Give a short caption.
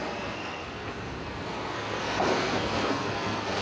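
Steady rushing noise, like wind buffeting the microphone.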